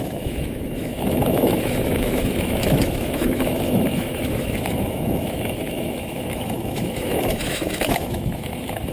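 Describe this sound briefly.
Mountain bike ridden fast down a dirt trail: a steady rumble and rattle from the tyres and bike over the ground.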